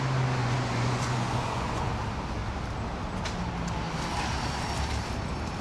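City street traffic: a vehicle engine's steady low hum under the wash of road noise.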